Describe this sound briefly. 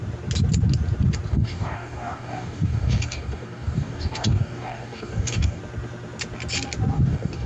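Light, irregular clicks and taps of small metal and plastic parts of a Daiwa World Spin 4000 spinning reel being fitted together by hand, with soft low bumps from handling.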